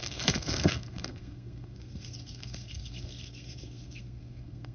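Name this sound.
plastic wrapper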